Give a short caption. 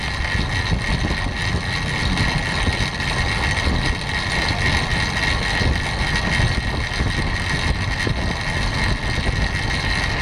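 Wind rushing over the microphone of a camera mounted on a track bike riding at speed, about 28 mph, mixed with the rolling noise of the tyres on the wooden velodrome boards. It is a steady rumble with a constant high hum over it.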